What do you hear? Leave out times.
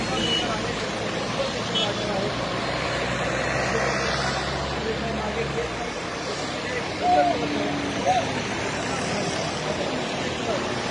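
Road traffic from a convoy of cars and jeeps driving past, a steady wash of engines and tyres.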